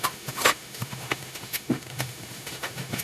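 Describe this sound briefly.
Chopped onion and garlic dropped into hot oil in a steel wok, sizzling at once.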